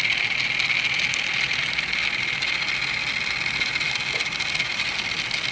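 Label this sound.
model train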